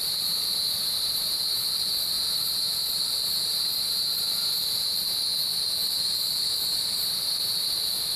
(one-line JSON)
{"title": "魚池鄉五城村, Taiwan - At the edge of the woods", "date": "2016-07-14 05:56:00", "description": "early morning, Cicadas sound, At the edge of the woods\nZoom H2n Spatial audio", "latitude": "23.92", "longitude": "120.88", "altitude": "726", "timezone": "Asia/Taipei"}